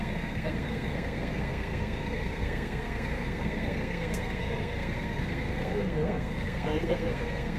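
A steady engine rumble runs throughout, with faint voices in the background and a single click about halfway through.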